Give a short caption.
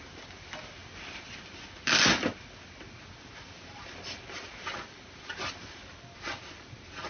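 A black down jacket's fabric being ripped open by hand.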